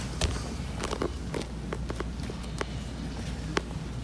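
Bare feet and gi cloth on a grappling mat as a man gets up from a pass: a brief swish of fabric at the start, then scattered soft taps and rustles, over a low steady room hum.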